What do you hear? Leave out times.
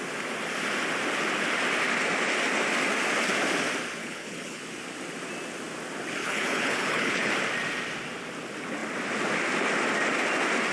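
Ocean surf: waves rolling in and breaking.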